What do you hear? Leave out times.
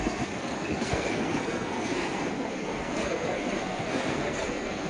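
Steady hubbub of a large crowd wading in shallow muddy water: many voices blending with constant splashing as conical bamboo basket traps are plunged into the water.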